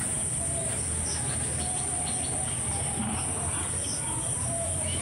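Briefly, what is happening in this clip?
Steady high-pitched insect chorus.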